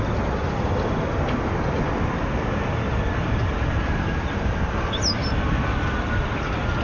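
Boeing 737-800 rolling out on the runway after landing, its CFM56 jet engines giving a steady distant rumble. A faint whine slowly falls in pitch through the second half, and a single short high chirp comes about halfway through.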